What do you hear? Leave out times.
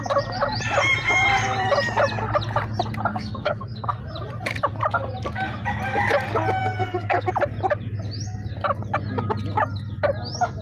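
Chickens clucking close by, with a rooster crowing a few times, over a steady low hum.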